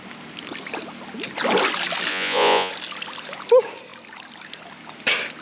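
River water scooped up and poured over a bather's head and body, splashing and running off for a second or two, starting about one and a half seconds in. A short vocal sound follows, and another brief splash near the end.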